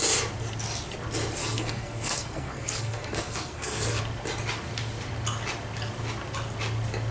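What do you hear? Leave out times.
Knife and fork clinking and scraping against a ceramic plate while a steak is cut and eaten: scattered clinks.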